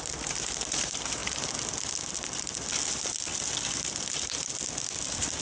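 Small wood fire of dry fine twigs and kindling crackling, with many quick sharp pops scattered over a steady hiss.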